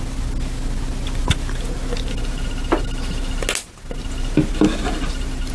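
A few small clicks and knocks of a plastic measuring spoon and container being handled while glycerin is spooned into a plastic tub, the loudest just before the four-second mark and two more close together shortly after, over a low steady hum.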